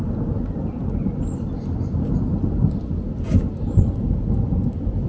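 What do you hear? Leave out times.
Thunder.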